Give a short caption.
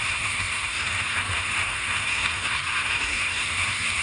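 Heavy wind rush on the camera microphone at freeway speed. Underneath, the Kawasaki ZX-6R's inline-four engine is faintly heard.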